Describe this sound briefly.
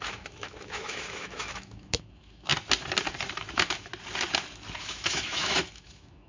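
Paper bag and paper liner crinkling, with sharp clicks of metal tongs, as breaded croquettes are picked up and set down. The noise comes in about four bursts.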